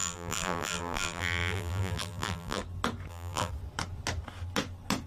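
Shoemaker's hammer tapping in a string of light, sharp strikes, roughly two to three a second at an uneven pace.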